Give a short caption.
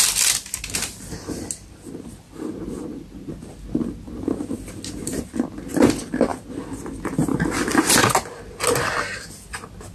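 Scissors snipping at a cardboard box a few times.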